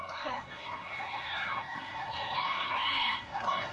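Several high-pitched voices shouting and calling out at once, overlapping without a break: spectators yelling encouragement to runners in a track race.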